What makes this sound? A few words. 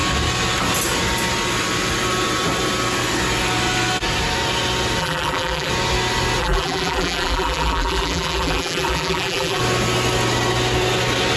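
robot vacuum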